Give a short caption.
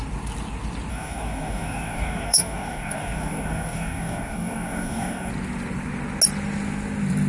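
Eurasian coot calling.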